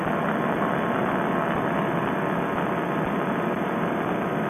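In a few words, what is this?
paramotor engine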